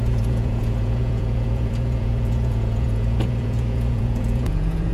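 Farm machine's engine running steadily, heard from inside the cab as a low, even drone. Near the end the drone changes abruptly to a different pitch.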